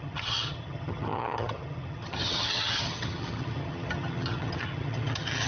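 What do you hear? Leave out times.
Small lab apparatus being slid across and set down on a benchtop: several short rubbing, scraping sounds and a few light clicks, over a steady low hum.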